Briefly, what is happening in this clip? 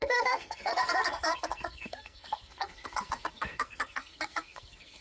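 Guinea pigs munching vegetables: faint crunching over a steady hiss.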